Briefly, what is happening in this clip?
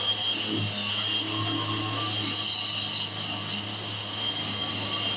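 Boda brushless wall chaser running steadily, its blades grinding a groove into a wall, with a constant high whine over a low hum.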